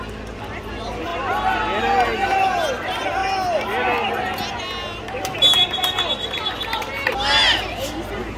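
Many voices shouting and yelling over one another, football players and spectators reacting to a play. About five and a half seconds in, a whistle sounds steadily for over a second, then one voice shouts loudly near the end.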